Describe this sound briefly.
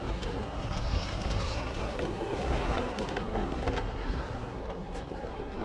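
Steady wind rushing over the microphone while riding a road bike along an asphalt trail, with the hiss of the tyres on the pavement beneath it.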